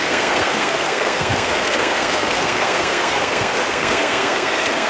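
Steady, even rushing noise of running water.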